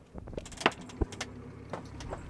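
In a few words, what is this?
deck gear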